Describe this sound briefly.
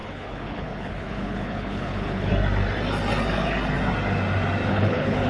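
Branson compact tractor's diesel engine running as the tractor drives, a steady low drone.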